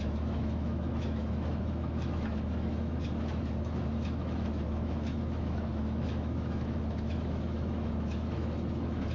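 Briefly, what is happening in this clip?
Tractor engine running steadily at working speed while a small square hay baler runs behind it.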